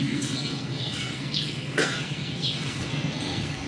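Birds chirping: short, high, falling chirps repeated about once a second, with a single sharp click about halfway through.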